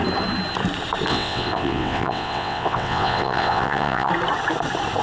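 Underwater sound around a scuba diver: regulator exhaust bubbles gurgling over a steady wash of noise, with scattered sharp clicks and crackles.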